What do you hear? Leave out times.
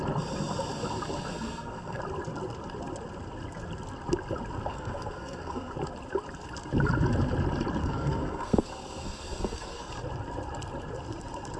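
Scuba breathing heard underwater through a camera housing.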